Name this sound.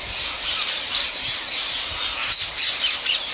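parakeet flock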